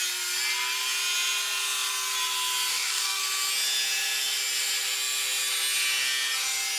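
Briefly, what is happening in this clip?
Angle grinder with a cut-off disc cutting around the rim of a stainless-steel washing-machine drum: a steady motor whine under a harsh grinding hiss.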